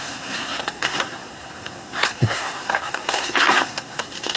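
Papers being handled and leafed through on a desk: irregular rustles and light taps, the loudest cluster about three and a half seconds in.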